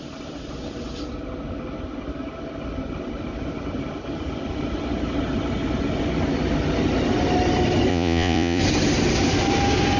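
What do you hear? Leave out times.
ICE high-speed electric train running past on the platform track.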